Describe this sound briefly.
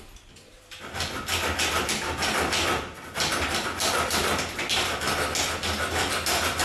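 Window being worked open, its frame scraping and rattling in two long stretches.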